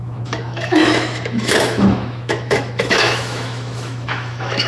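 Red plastic BeanBoozled game spinner being handled and flicked on the table: a handful of irregular clicks and clacks, several in quick succession in the first half.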